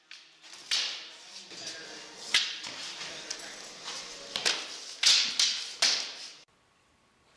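Wooden sparring swords cracking against each other and against padded armour: a series of sharp, irregular clacks, the loudest a little past five seconds in. The sound cuts off suddenly about seven seconds in, leaving faint room noise.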